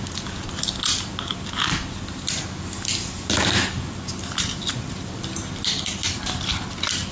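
Small scattered clicks and light scrapes of a screwdriver and fingers working on an opened laptop's motherboard and plastic chassis, with one longer rustling scrape about three seconds in.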